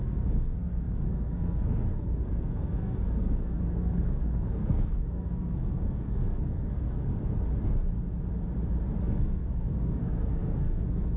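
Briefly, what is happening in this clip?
Car driving at a steady pace: constant low engine and road rumble, with a few short knocks scattered through it.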